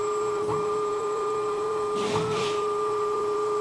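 Hydraulic pump of a 1/14-scale LESU Komatsu PC360 RC excavator running with a steady whine while the bucket cylinder curls the bucket under the newly set control curve. There is a brief hiss a little past two seconds in.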